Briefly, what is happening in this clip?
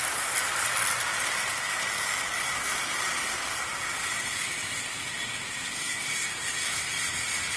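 00 gauge model train running along the track.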